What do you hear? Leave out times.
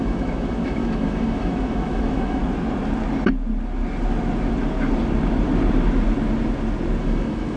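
Go-karts running on an indoor track.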